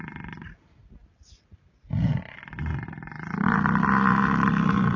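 Lions growling at buffalo: a short rattling growl at the start, then after a pause a longer, louder growl from about two seconds in.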